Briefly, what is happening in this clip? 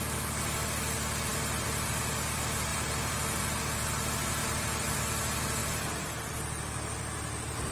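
Scrap car baler's hydraulic power unit running with a steady, loud drone and hiss.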